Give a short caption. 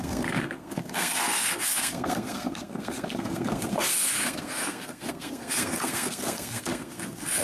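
A cardboard toy box being handled and opened. Scattered taps and knocks come first.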